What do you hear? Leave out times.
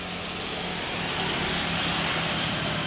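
Airbus A350-900's Rolls-Royce Trent XWB turbofans at takeoff thrust as the jet lifts off: a steady rushing jet noise with a low drone.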